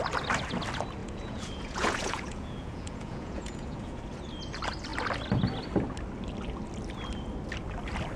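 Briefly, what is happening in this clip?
Canoe paddle strokes in calm floodwater: irregular dips, swishes and small splashes and drips, a few louder than the rest, over a steady low background noise.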